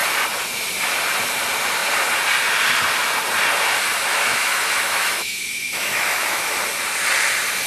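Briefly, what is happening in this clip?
Airbrush spraying paint in a steady hiss, broken by a few short pauses where the trigger is let off.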